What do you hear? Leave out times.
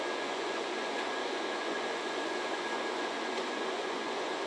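923 series Doctor Yellow Shinkansen inspection train rolling slowly past: a steady rolling noise with a thin, steady high tone, and a couple of faint clicks.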